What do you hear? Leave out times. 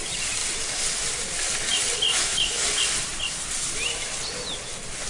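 Bundle of dead branches dragged over the forest floor, rustling and crackling throughout.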